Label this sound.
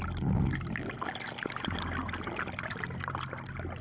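water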